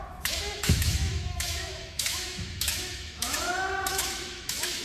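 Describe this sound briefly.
Kendo practice.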